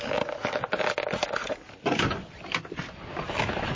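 Irregular clicks, knocks and rubbing as a man climbs out of a pickup truck's cab, the handheld camera jostled as he moves, with a faint steady tone during the first second or so.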